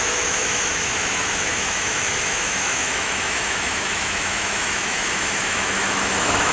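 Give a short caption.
Steady rushing of river water pouring over low step weirs, a small cascade.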